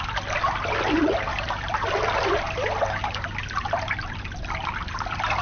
São Miguel-Azores-Portugal, 7 Cidades lake, water on metal gate